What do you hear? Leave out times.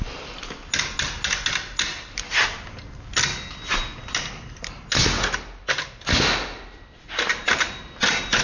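Makita pneumatic framing nailer driving nails through wood blocking into studs: a string of sharp shots, several of them loud, amid many lighter knocks and taps of the lumber being pushed into place.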